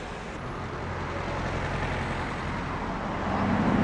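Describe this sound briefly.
Supercar engines accelerating away through city traffic over steady street noise.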